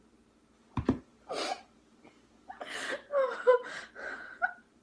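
A woman's helpless laughter, mostly breath: after a second of quiet, a sharp outbreath and a puff of air, then a run of breathy laughs with short bits of voice.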